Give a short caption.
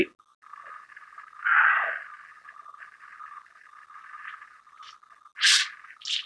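Tent pegs being pulled from sandy ground and handled: a few short scrapes and rustles, spread out with long quiet gaps, over a faint steady high whine.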